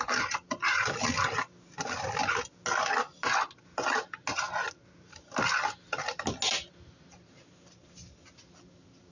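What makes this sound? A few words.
spoon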